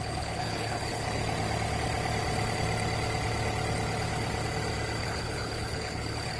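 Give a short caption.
Takeuchi TB290 mini excavator's Yanmar 3.3-litre four-cylinder diesel running.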